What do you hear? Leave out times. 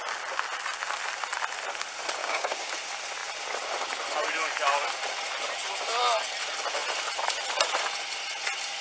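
A wheeled case being dragged across gravel: a continuous rough scraping rattle full of small ticks.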